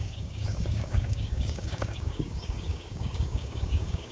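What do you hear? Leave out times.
Outdoor ambience with a steady low wind rumble on the microphone, scattered soft clicks and rustles from hands working raw duck in a plastic bowl, and faint high chirps in the background.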